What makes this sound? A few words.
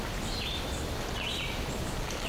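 bird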